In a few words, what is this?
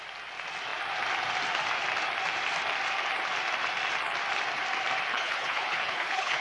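audience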